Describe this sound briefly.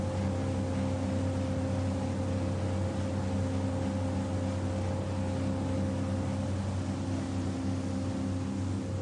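Engines of a 1990 Sea Ray 390 Express Cruiser running steadily at cruising speed, a constant low drone with a steady higher tone, over the rush of the wake and wind.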